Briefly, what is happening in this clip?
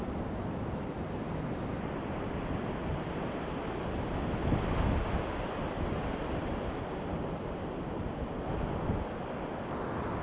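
Surf washing on the beach with wind on the microphone.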